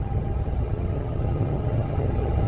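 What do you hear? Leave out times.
Diesel-hauled freight train passing: locomotive engines running over a steady rumble of wheels on rail.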